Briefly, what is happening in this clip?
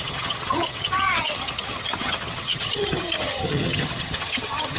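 Donkey hooves clip-clopping on a dirt track as a donkey cart passes, with people's voices calling out over the hoofbeats.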